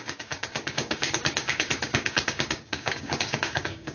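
A deck of tarot cards being shuffled by hand: a fast run of crisp clicks, about ten a second, with a brief break about three seconds in.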